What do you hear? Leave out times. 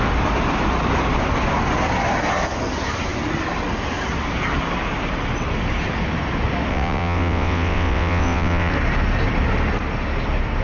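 City street traffic passing on a busy avenue.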